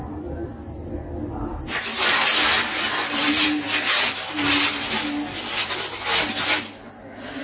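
Crisp baked filo crust and baking paper crackling and rustling as pieces of gibanica are cut and lifted off the tray: a run of crunchy rustles starting about one and a half seconds in and stopping a second or so before the end.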